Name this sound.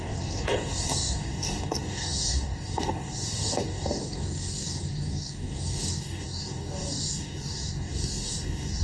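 insects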